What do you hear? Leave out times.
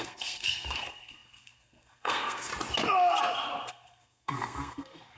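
Tennis rally on an indoor court.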